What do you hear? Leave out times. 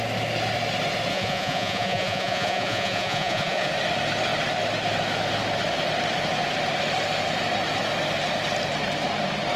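Miniature live-steam locomotive running with riders on a raised-track passenger railway: a steady running noise with steam hiss.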